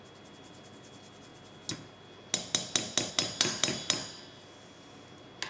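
Fine-mesh metal flour sieve being tapped to knock the last flour through into a stainless steel bowl: a quick run of about eight sharp metallic taps, some five a second, with a single tap shortly before and another near the end.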